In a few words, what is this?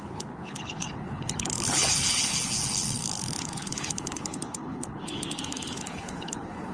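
fishing reel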